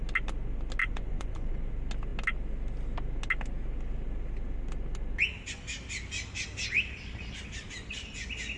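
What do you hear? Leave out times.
Toguard CE66 dash cam's button beeps: a short, high beep with each press as its menus are scrolled, a few dozen in all at irregular intervals, over a steady low hum.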